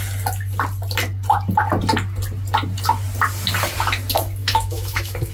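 Water splashing and dripping as a small child is washed and water is scooped over the hair, in scattered small splashes over a steady low hum.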